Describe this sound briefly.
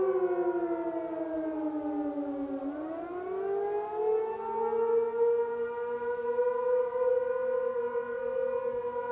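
Several outdoor warning sirens sounding together in their weekly test on the attack signal.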